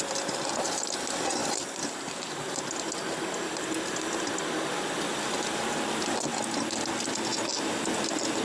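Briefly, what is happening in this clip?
Underwater recording inside a wire crab trap: a steady mechanical hum with many short clicks and scrapes as the crabs' shells and legs knock against each other and the wire. The hum is louder in the first part.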